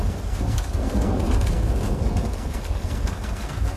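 Thunder rumbling low over steady heavy rain, with raindrops pattering on a roof; the rumble eases off near the end.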